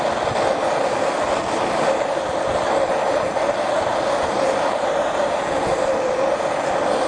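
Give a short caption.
Bernzomatic hand torch burning with a steady, unbroken hiss, its flame held on a refrigerator evaporator's solder joint to melt it out. The solder does not give way under this torch.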